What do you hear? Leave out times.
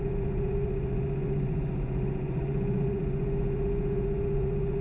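New Holland farm tractor's diesel engine running steadily while tilling, heard from the operator's seat, with a constant high hum over the engine drone.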